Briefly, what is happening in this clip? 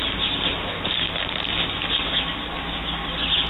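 A small dog mouthing and nosing at an empty sour cream packet on dry grass: irregular crinkling and rustling of the packet and the dry grass.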